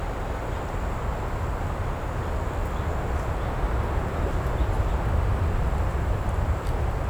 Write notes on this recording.
Casuarinaceae, The sound of the wind moving the leaves, Sound of the waves, Zoom H6 M/S